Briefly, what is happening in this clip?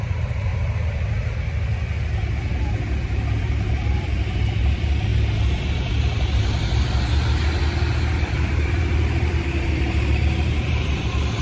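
Antique farm tractor's engine running hard under load as it drags a weight-transfer sled down a tractor-pulling track.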